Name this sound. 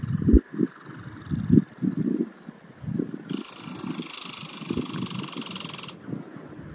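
hiker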